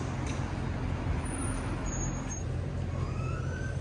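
Steady low rumble of distant city traffic and background noise.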